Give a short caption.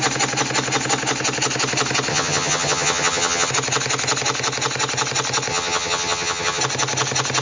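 Model live steam engine running fast on steam, with rapid, even exhaust chuffs over a steady hiss.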